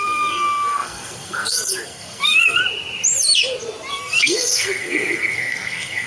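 Forest birds calling: long steady whistled notes, with a few sharp, high, quick chirps in the middle that are the loudest sounds.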